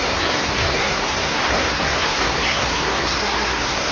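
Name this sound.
waterfall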